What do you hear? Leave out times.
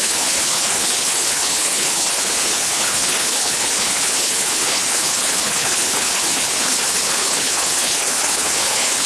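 Whitewater pouring over a bedrock waterfall drop: a loud, steady rush of water that does not change.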